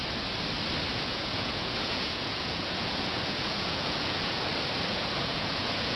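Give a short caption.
Seawater surging and churning white against the rock walls of a deep landlocked sea hole, a steady rushing wash of surf.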